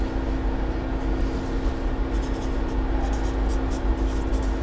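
A pen scratching out handwriting on a paper envelope in a run of short strokes, over a steady low hum.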